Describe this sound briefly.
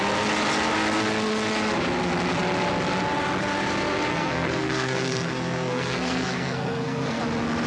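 A pack of production saloon race cars passing at racing speed, many engines overlapping, their pitches rising and falling as the cars accelerate and pass.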